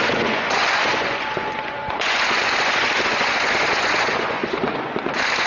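Heavy automatic gunfire: overlapping bursts of machine-gun fire crackling almost without a break, growing denser about one and a half seconds in.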